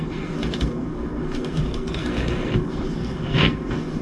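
Chef's knife cutting a raw trout fillet on a plastic cutting board: faint clusters of light clicks and taps, with one sharper tick near the end.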